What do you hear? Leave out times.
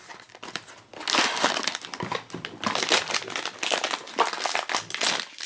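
Crinkling of a sealed plastic blind bag as hands handle it and tear it open, in quick irregular crackles.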